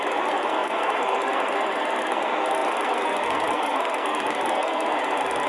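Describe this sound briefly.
Sangean ATS-909X2 shortwave receiver's speaker giving a steady hiss of band noise in upper sideband mode near 14.224 MHz, in the 20-metre amateur band, as the tuning is nudged in small steps; no station comes through clearly.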